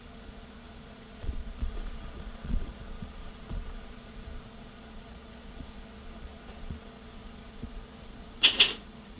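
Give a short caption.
A typewriter being typed on.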